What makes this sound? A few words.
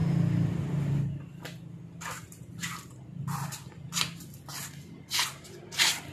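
footsteps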